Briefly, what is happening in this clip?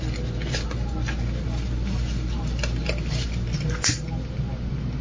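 A handful of short clinks and rattles from hands at work, beaded bracelets jangling on the wrist while a lighter is handled to seal the zipper tape ends.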